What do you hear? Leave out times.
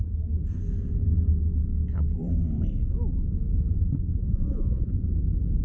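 Cabin noise of an Airbus A320-family jet airliner on final approach.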